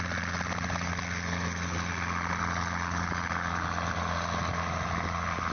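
Robinson R22 helicopter taking off and flying away low: the steady drone of its engine and two-bladed rotor, whose low hum falls away near the end as it moves off.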